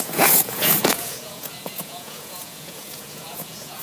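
Fingers pressing and poking soft butter slime, giving a few short squishes and sticky clicks in the first second or so, then only faint occasional ticks.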